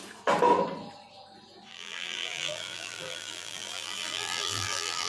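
Chicken pieces sizzling in oil in a steel kadai, a steady hiss that starts about one and a half seconds in. A brief, loud pitched sound comes about half a second in.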